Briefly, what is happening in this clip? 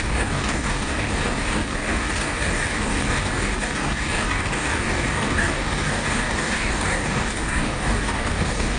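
Steady road and engine noise inside a moving car's cabin, an even rumble of tyres and engine with no break.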